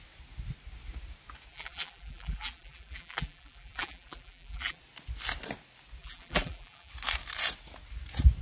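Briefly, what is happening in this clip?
Bamboo shoot husks being peeled off by hand: irregular tearing and crackling strokes, with a few louder rips.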